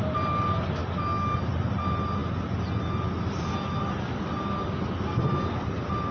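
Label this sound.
reversing alarm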